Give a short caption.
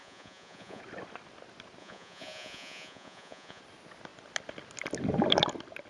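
Lake water sloshing and splashing around a camera held at the surface.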